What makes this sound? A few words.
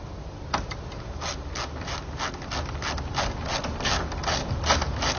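ratchet screwdriver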